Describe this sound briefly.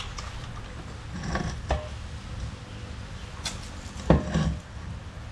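Scattered clicks and knocks of hard parts being handled, over a steady low hum.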